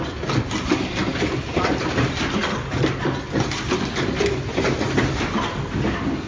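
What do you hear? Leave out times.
YH009a automatic plug-insert crimping machine running, its pneumatic cylinders and crimping mechanisms making a steady rattle of quick clicks and knocks.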